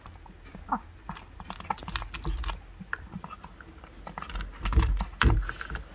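Calico cat eating from a plastic bowl: irregular small clicks and chewing sounds of its mouth on the food, with a louder knock near the end.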